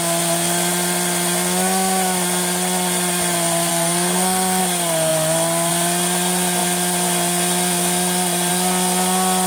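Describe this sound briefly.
STIHL MS 192 TC-E two-stroke top-handle chainsaw running at high revs, its chain cutting into a pine burl turning on a lathe. The engine note holds steady but dips briefly a few times as the chain bites into the wood.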